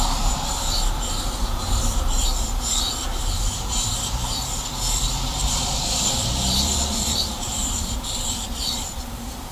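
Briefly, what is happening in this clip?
Steel knife blade being stroked back and forth across a whetstone.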